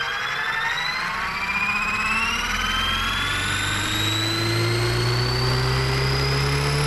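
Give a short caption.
Radio-controlled model aircraft's motor, heard from on board, spinning up from rest.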